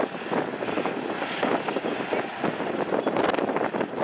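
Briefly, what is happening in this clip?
Caterpillar D7 crawler bulldozer working in a field while pulling a plow: the machine runs steadily with irregular clanks and rattles.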